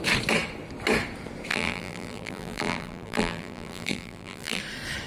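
CRKT Seismic folding knife with the Ikoma Deadbolt lock being opened and closed repeatedly, giving a string of sharp clicks about half a second apart.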